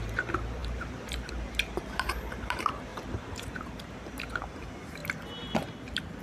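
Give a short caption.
Hard fired red clay being bitten and chewed: pieces of a clay surai water pot crunching and cracking between the teeth in scattered, irregular sharp snaps.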